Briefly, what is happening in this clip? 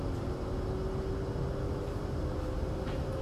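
Interior running sound of a JR East E7 series Shinkansen: a steady low rumble with a whine from the traction motors that slowly rises in pitch as the train gathers speed.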